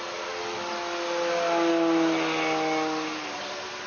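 Electric motor and propeller of an A.R.O. model Fox RC glider flying past: a whine that grows louder to a peak about two seconds in, then drops slightly in pitch and fades.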